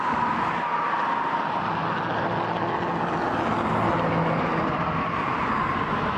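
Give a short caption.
Freight rail traffic in a yard: cars and CN GE Dash 8 locomotives rolling over the tracks, a steady loud rumble of wheels on rail.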